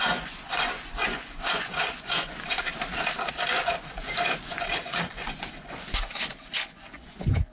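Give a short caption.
Hand-tool work on engine parts.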